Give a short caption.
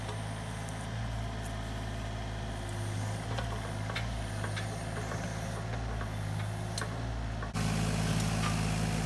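Takeuchi mini excavator's diesel engine running steadily, with a few sharp clanks.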